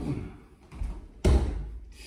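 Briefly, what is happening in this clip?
Bodies and bare feet hitting a training mat during a jiu-jitsu throw demonstration: several sharp thuds with gi fabric rustling and scuffing between them.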